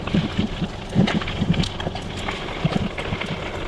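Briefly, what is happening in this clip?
Bicycle with knobby 29-inch mountain-bike tyres riding over a rough path.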